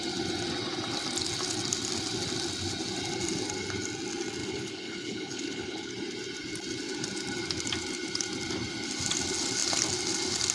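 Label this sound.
deep frying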